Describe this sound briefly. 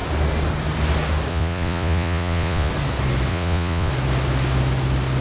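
Boat engine droning steadily under loud wind rush on the microphone and the wash of water.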